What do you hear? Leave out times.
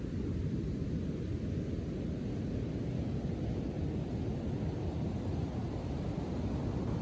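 Heavy ocean surf after a storm: waves breaking and washing up a sand beach in a steady, deep rumble.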